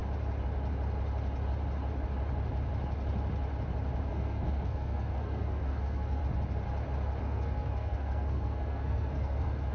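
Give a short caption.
Engine of a lattice-boom cable logging yarder running steadily at idle, a deep, even hum that does not rise or fall.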